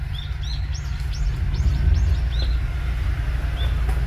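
Small birds chirping, many short rising-and-falling chirps in quick succession, over a steady low rumble.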